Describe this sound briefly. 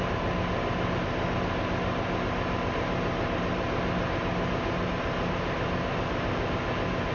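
Steady, loud engine-room machinery noise aboard a cargo ship, with a constant low hum and a few steady tones. It comes from the running auxiliary machinery, since the main diesel engine is stopped with its crankcase doors open.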